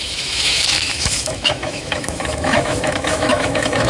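Kisan stationary engine being hand-cranked: mechanical clicking from the crank and the turning engine, a few separate clicks at first, then a regular run of clicks that speeds up toward the end.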